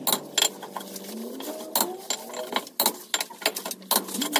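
A torque wrench tightening a VW Beetle's wheel to 72 ft-lbs: a string of sharp metallic clicks at irregular intervals.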